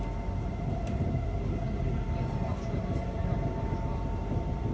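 Kawasaki Heavy Industries C151 metro car running between stations, heard from inside the car: a steady low rumble of wheels on rails with a steady whine over it and a few faint clicks.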